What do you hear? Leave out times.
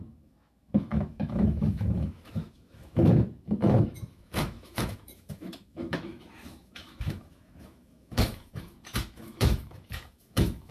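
Hammer blows on carpeted stair steps, hammering new stair carpet into place.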